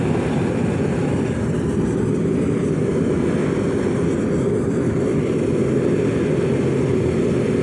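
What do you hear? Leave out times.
Homemade diesel oil burner firing into a foundry furnace: a steady rushing roar of compressed-air-atomized diesel burning, driven by a blower fan.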